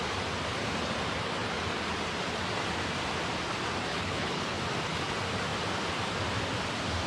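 Waterfall pouring into a pool, with the stream below running over rocks: a steady, even rush of water.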